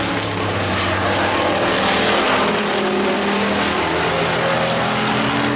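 Engines of several hobby-class race pickup trucks running hard around an oval track, their overlapping engine notes wavering up and down in pitch as the trucks race.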